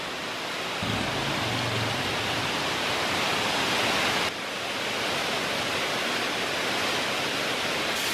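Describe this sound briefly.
Rain.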